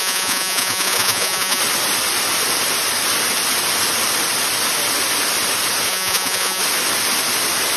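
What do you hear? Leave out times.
Waterfall rushing: a steady, loud hiss of falling water.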